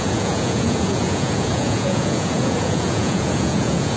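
Mountain river in flood, a loud, steady, unbroken rush of floodwater.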